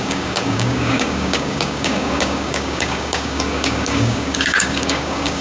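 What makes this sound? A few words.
spray bottle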